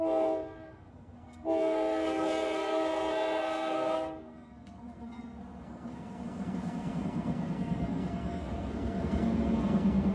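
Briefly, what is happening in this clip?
Nathan K5LA five-chime air horn on the lead CSX GE AC44CW locomotive sounding for a grade crossing.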